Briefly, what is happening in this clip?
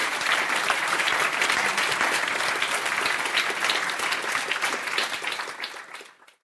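Audience applauding.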